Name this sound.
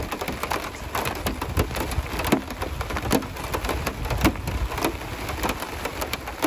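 rain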